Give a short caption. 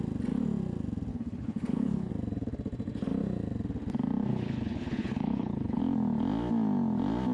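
Drift kart's 125 cc YCF pit-bike engine running and revved up and down again and again, its pitch rising and falling.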